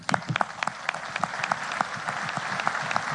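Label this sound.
applause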